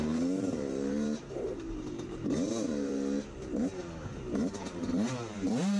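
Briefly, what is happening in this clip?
Dirt bike engine revving up and down again and again as it is ridden, the throttle opened and closed in quick swells.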